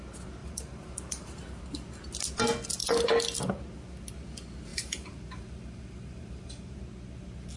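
A glass sauce jar being handled and its metal screw lid twisted open, with scattered small clicks and taps from fingernails and the lid. There is a louder clatter about two and a half seconds in that lasts about a second and has a brief ring to it.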